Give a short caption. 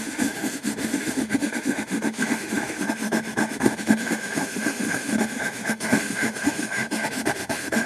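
HB graphite pencil scratching on paper as a drawing is sketched: a continuous rasp of quick strokes.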